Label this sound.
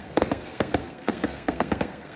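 fireworks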